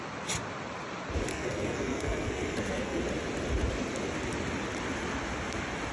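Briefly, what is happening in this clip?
Wood campfire burning.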